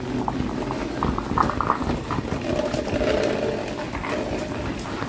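Steady rain falling and water running, with a few short, sharper sounds scattered over it and a brief low hum about two and a half seconds in.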